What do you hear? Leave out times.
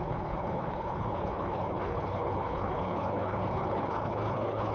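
Flight Design CTSW's Rotax 912 four-cylinder engine idling steadily on the ground just after start, heard from inside the cockpit as a steady low hum that slowly grows a little louder.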